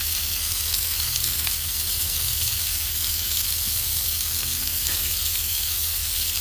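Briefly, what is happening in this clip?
Onion smash burger patties, topped with melted cheese, sizzling steadily on a hot flat-top griddle, over a steady low hum.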